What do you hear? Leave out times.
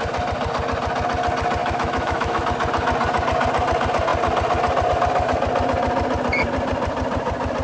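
Kubota RT140 DI walking tractor's single-cylinder diesel engine running steadily under load as it pulls a tillage implement through dry soil, with a fast, even firing beat.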